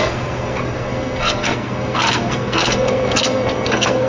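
Tie-down chain and ratchet binder being worked to secure a load: irregular metallic clicks and rattles, starting about one and a half seconds in, over a steady low hum.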